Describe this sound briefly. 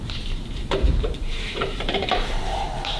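Irregular small clicks, taps and scraping as fingers work a lamp and its rubber gasket into place on a steel motorcycle mudguard.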